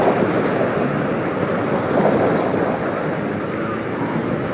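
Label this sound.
ocean waves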